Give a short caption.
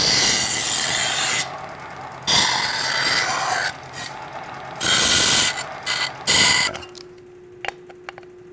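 Workshop hand-tool sounds.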